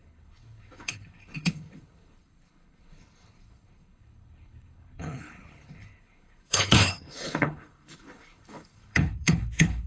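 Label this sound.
impact wrench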